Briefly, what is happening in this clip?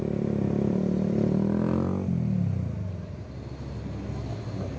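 Engines of a pickup and buses running.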